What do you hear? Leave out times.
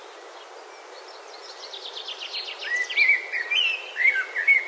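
A songbird singing.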